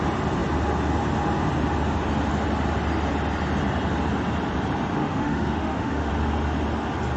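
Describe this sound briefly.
Musa Pak Express passenger train pulling away, its wheels rumbling steadily on the rails and fading gradually as the last coach recedes.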